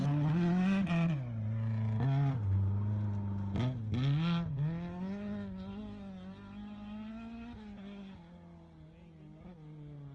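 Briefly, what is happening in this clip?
Rally cars at full power passing on a gravel stage. The engine revs hard with quick gear changes that step the pitch up and down.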